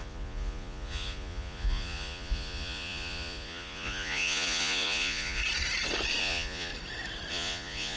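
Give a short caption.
Arrma 6S brushless short-course RC truck driving on a dirt track: the electric motor's high whine swells and fades several times as it accelerates and passes, with sharp clicks and knocks from the dirt and gravel.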